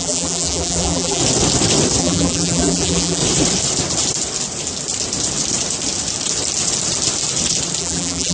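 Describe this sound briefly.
Steady hiss of rain falling.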